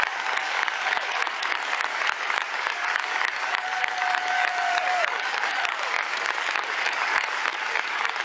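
A large crowd applauding, dense and steady clapping throughout. About three and a half seconds in, one voice rises above it with a held cheer that falls away after a second and a half.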